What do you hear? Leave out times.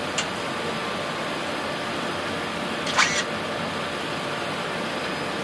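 Steady air noise on the flight deck of an Airbus A380 on approach with landing gear down and flaps extended, with faint steady hums. A few short clicks cut through it.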